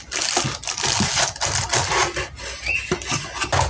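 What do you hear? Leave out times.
Clear plastic wrapping and a cardboard box rustling and crinkling as hands unpack and handle the contents, in irregular bursts with brief pauses.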